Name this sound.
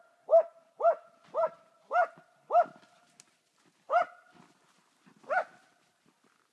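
dog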